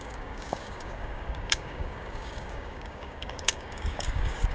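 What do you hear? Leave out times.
Via ferrata climbing gear clinking.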